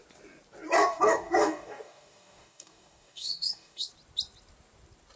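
Small dog barking: three quick barks about half a second in and another near the end. Birds chirping in between.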